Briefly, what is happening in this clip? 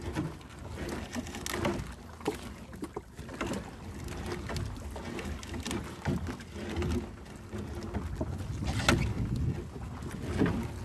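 Irregular knocks and clatters in a small fishing boat as a sinking gill net is hauled aboard, over a low rumble of wind and waves.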